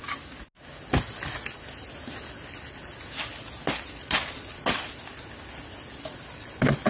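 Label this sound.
knocks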